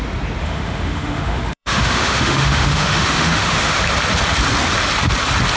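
A low, steady rumble of city traffic, then, after a cut about one and a half seconds in, a fountain's water jets splashing steadily into its stone basin. A short low bump stands out about five seconds in.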